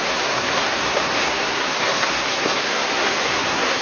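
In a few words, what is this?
rain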